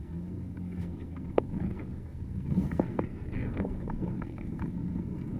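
Car cabin noise while driving slowly on a snow-covered street: a steady low engine and road hum, with scattered short clicks and knocks.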